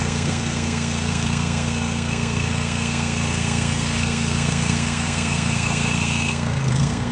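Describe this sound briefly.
Pressure washer running with a steady hum.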